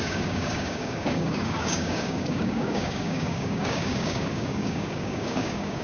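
Vintage electric tram running along the track, heard from the driver's cab: a steady rumble of wheels on rail, with irregular clicks and knocks as the wheels pass over rail joints and points.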